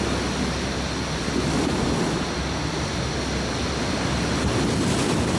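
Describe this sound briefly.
Sea waves washing onto a beach.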